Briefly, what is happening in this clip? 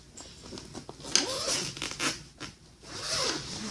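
Socks or shoes being pulled on: several short scraping strokes of fabric rubbing.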